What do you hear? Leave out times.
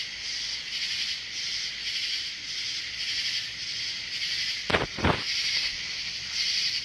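Katydids calling at night.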